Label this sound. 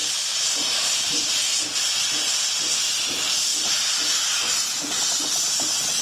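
steam railmotor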